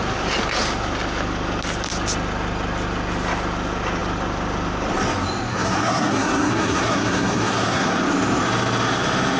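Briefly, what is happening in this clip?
2005 Toyota Hilux's 3.0-litre four-cylinder turbo diesel running, heard close from the open engine bay.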